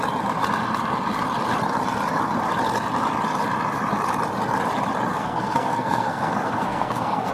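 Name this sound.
garbage disposal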